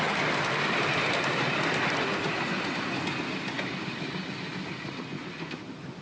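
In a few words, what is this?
steam locomotive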